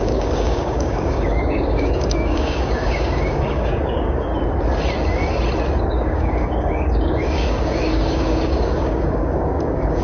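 Steady outdoor background noise with a low rumble, over which a few faint, short bird chirps come and go.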